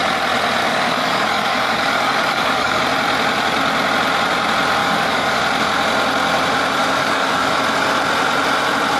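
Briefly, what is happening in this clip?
Turbocharged T-40 tractor's air-cooled four-cylinder diesel running steadily under load, driving a rear-mounted rotary tiller through its PTO shaft.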